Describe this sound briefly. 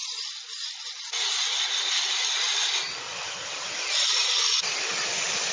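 Handheld angle grinder running with its disc against the rounded edge of a granite step, grinding the stone with a steady high whine and gritty hiss. The sound shifts several times as the tool is lifted, pressed and moved along the curve.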